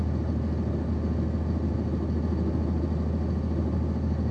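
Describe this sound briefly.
Cummins ISC inline-six diesel engine of a 1999 Nova Bus RTS city bus running with a steady low drone, heard from inside the bus.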